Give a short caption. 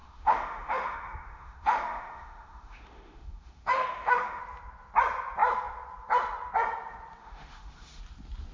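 Hunting dogs barking on a driven wild boar hunt, in repeated bouts of two to five barks each with a short echo, typical of dogs working the game through the forest.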